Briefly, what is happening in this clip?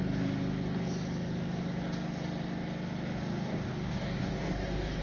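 Steady low hum of a city bus running, heard from inside its passenger cabin.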